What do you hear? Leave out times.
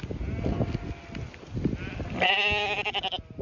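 Zwartbles sheep bleating repeatedly, several voices overlapping, each call quavering in pitch, as the flock crowds round a feed trough expecting to be fed.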